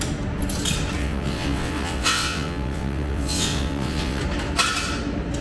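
Coins clinking into a retro toast-sandwich vending machine: about five short metallic clinks, a second or so apart, over a low steady hum.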